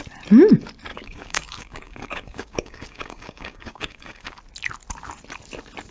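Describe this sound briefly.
Close-miked biting and chewing of hagfish skin jelly: a dense, irregular run of wet smacks and crunchy clicks.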